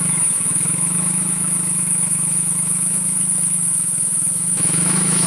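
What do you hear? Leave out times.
Small automatic motor scooter's engine running as it rides along a muddy track.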